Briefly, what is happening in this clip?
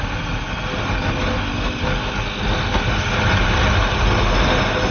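A sport motorcycle's engine running at road speed under steady wind and road noise.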